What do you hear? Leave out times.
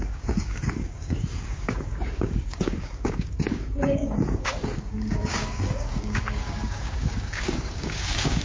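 Irregular footsteps on grass and a paved path, with rustling of leaves and branches as a dug-up shrub with its soil root ball is carried.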